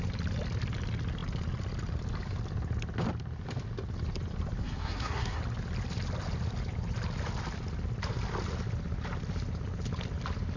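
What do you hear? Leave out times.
Water sloshing and splashing as a plastic fish crate is lifted out of shallow water and carried.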